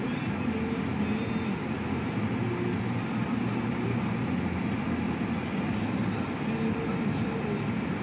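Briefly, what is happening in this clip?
Steady road and engine noise inside a moving car's cabin, tyres running on a wet, slushy road.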